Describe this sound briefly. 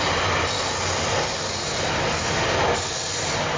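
GO Transit bi-level passenger coaches rolling slowly past on steel wheels.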